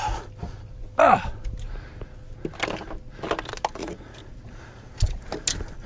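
Irregular knocks, scuffs and rustles of someone moving about on a fiberglass boat deck, with a low rumble throughout and a brief voice sound about a second in.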